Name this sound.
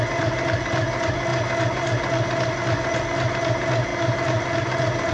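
sewing machine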